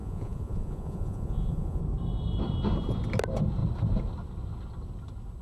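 Two cars colliding at an intersection, heard from inside a dashcam car over its steady engine and road rumble: a thin high squeal sets in about one and a half seconds in, then about three seconds in comes one loud bang of the impact and a short clatter of debris, after which the rumble fades.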